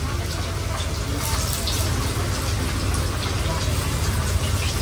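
Masala-marinated small fish deep-frying in a pan of hot oil: a steady crackling sizzle with scattered sharp pops as fresh pieces are dropped in.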